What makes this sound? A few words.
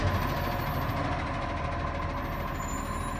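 garbage truck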